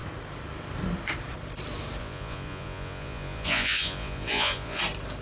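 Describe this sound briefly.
Small metal magnetic balls clicking against each other as a model built from them is handled and pressed into shape.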